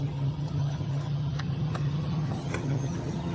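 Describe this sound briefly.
A motor engine running steadily as a low hum, growing gradually louder, as of a vehicle drawing nearer. Faint bird chirps come early on.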